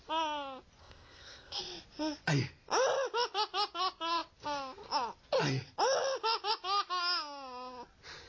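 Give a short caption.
Baby laughing hard: belly laughs in runs of quick, rapid pulses, several runs one after another with short breaks for breath between them.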